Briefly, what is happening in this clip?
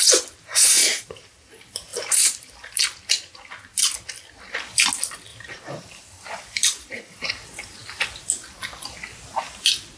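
Close-up slurping and chewing of Indomie Mi Goreng instant noodles: many short hissy slurps at irregular intervals.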